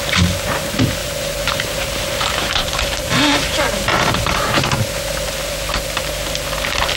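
Soft footsteps and rustling of clothing and a cloth-wrapped bundle being carried, with scattered light knocks and clicks, over a steady faint hum.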